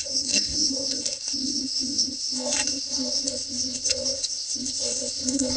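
Crickets chirring in a steady high-pitched drone. Over it, a low tone repeats in short pieces, and light clicks come here and there.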